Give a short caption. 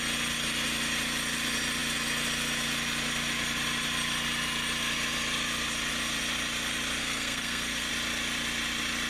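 Norwood LumberMate portable bandsaw mill running steadily, its engine driving the band blade as it saws lengthwise through a log.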